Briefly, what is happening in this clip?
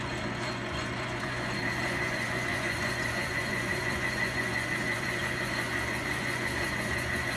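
Logan 10-inch metal lathe running, its spindle turning an aluminium workpiece while a high-speed-steel boring bar takes a finishing pass inside the bore.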